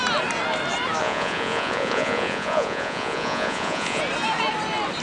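Many voices overlapping on an open field: players and sideline spectators calling and chattering, with no one voice clear.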